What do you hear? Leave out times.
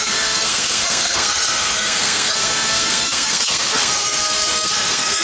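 Onboard sound of a superkart's VM 250cc two-stroke engine at full throttle, running at 12,000 to 13,700 rpm and climbing in pitch through several upshifts, dropping back at each gear change. Wind rush on the microphone at over 200 km/h.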